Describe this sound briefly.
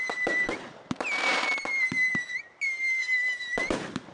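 Fireworks finale: a rapid, near-continuous run of aerial shell bursts with sharp bangs and crackling hiss.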